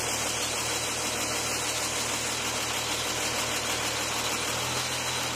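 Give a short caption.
Engine driving the crane and clamshell grab hydraulics, running steadily, its note shifting several times as the hydraulics take load.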